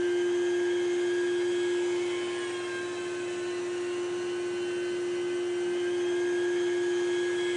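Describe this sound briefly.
Rotovac rotary carpet-extraction machine running while being worked over carpet.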